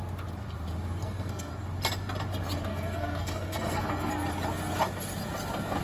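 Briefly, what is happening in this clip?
Komatsu D85EX crawler bulldozer's diesel engine running while it works, a steady low drone whose pitch shifts as the load changes.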